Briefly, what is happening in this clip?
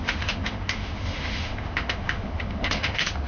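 Glass and metal tea things clinking and clicking as they are handled and set down on a stone kitchen counter: a glass tea press, a metal strainer, a red mug.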